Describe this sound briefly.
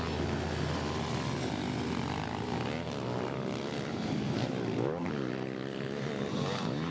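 Several pit bike engines running at once, revving up and down as the bikes race, with the pitch rising and falling with the throttle.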